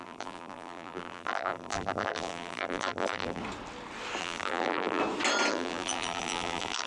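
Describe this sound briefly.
Irregular knocks and clatter of objects being handled, in clusters.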